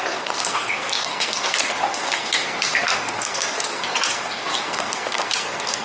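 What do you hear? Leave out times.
Underwater ambience of a coral reef: a steady hiss full of dense, irregular crackling clicks.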